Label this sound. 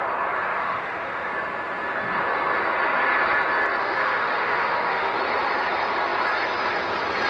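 jet airliner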